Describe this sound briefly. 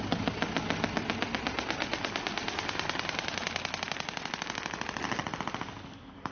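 Diesel engines of heavy decorated trucks (dekotora) driving past one after another, their exhausts giving a rapid, rattling pulse that swells as each truck approaches and falls away, with brief lulls between trucks.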